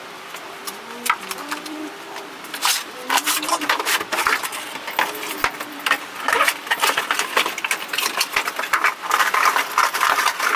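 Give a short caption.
Metal hand tools and pegboard hooks clinking and clattering in irregular bursts as tools are handled and hung on a pegboard over a wooden workbench.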